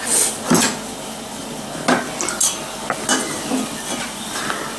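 A kitchen knife scraping and tapping on a plastic cutting board as diced carrot pieces are pushed off into a stainless steel pot: a handful of light, separate clicks and knocks.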